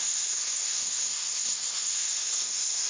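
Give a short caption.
GWR 5205-class 2-8-0 tank locomotive No. 5224 blowing off steam at its safety valves while standing at full pressure: a loud, steady high hiss that does not let up.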